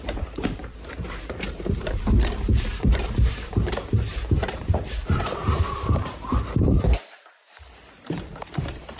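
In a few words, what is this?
footsteps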